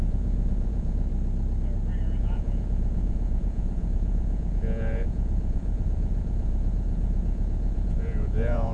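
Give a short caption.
Excavator diesel engine running steadily, heard from inside the cab.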